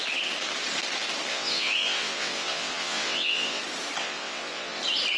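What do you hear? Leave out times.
Footsteps rustling through tall wet grass and ferns, under a steady hiss of leaves.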